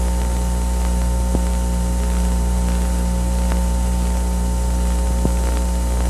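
Steady electrical mains hum with a faint hiss on the recording's audio line, and no programme sound. Two faint ticks come about a second in and again near the end.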